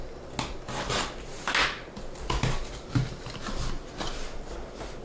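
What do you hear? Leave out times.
Cardboard shipping case being cut open and unpacked by hand: a box cutter slicing the packing tape, cardboard flaps scraping and rustling, and irregular knocks as the sealed hobby boxes are pulled out and set down.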